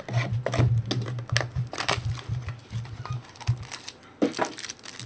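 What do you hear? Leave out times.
A trading-card pack being torn open by hand. The foil wrapper tears and crinkles in short, irregular crackles, and the cards are handled in between.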